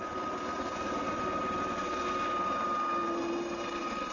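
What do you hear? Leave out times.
A pair of Aérospatiale Gazelle helicopters flying overhead. A steady, high-pitched whine from their turboshaft engines and shrouded fenestron tail rotors sits over the rushing noise of the rotors.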